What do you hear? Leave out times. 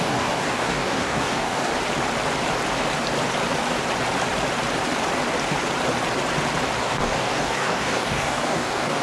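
A running river: water flowing with a steady, unbroken rush and babble.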